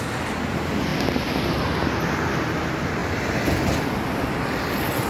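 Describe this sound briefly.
Steady road traffic noise from a busy boulevard, with wind rumbling on the microphone.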